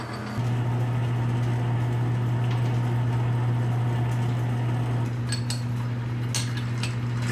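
Logan metal lathe running with a steady hum while a metal blank is drilled and bored. A few sharp clicks come about five and a half seconds in, one of them loud, and a hissier cutting noise starts near the end.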